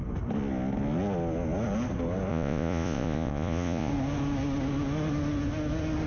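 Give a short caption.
TM 300 two-stroke motocross bike engine under hard throttle, its pitch rising and falling over and over as the rider opens and closes the throttle and shifts through the gears on the track.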